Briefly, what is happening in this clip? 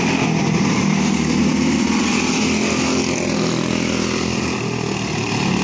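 Quarter midget race cars' small single-cylinder Briggs & Stratton Animal engines buzzing continuously as the cars lap a dirt oval. The pitch shifts up and down as the drivers throttle through the turns.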